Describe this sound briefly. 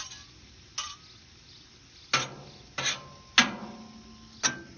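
A metal spatula scrapes and clanks on the steel plate of a hot Blackstone flat-top griddle.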